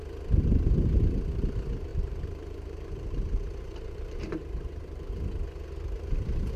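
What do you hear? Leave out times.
Homemade backhoe's Mercedes-Benz 123 2.0-litre engine running steadily while the arm digs, with scattered clanks and scrapes of the bucket in stony soil.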